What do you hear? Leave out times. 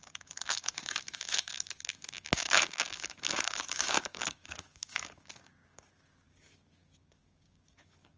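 Foil Panini Prizm trading-card pack being torn open and crinkled by hand.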